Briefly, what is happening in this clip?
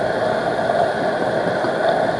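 Thick porridge simmering in an earthenware pot on a gas stove: a steady low bubbling while a wooden spatula stirs it.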